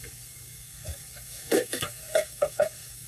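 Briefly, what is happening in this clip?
Light clicks and knocks of small objects being handled.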